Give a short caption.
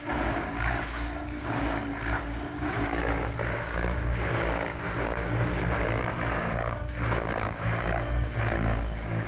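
SAB Raw Piuma 700-class electric RC helicopter on 12S with a Scorpion 4035-560KV motor, flying fast passes. Its main-rotor noise rises and falls again and again as it passes, over a steady high-pitched whine.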